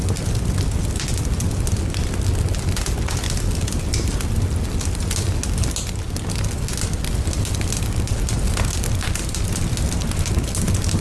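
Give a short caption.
Wood fire burning, with frequent sharp crackles and pops over a steady low rumble.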